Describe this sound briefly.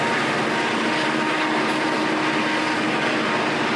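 Conrail intermodal freight train's container and trailer flatcars rolling past: a steady, unbroken noise of wheels on rail.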